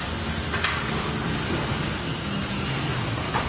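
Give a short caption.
Factory manufacturing ambience: a dense, steady machinery noise with a low hum under it and a few short hisses.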